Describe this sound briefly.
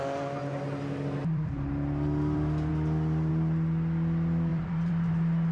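Honda Civic Type R race car's engine under hard acceleration on track, its pitch climbing slowly.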